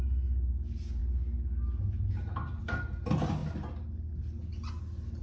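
KitchenAid stand mixer motor running with a steady low hum while it mixes cookie dough in a stainless steel bowl. A spatula scrapes and knocks against the bowl several times, loudest about three seconds in, pushing dough off the sides that the beater misses.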